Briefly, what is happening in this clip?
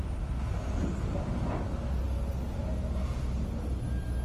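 Steady low rumble of large diesel engines running.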